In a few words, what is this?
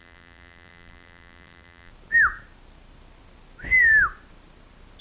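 whistle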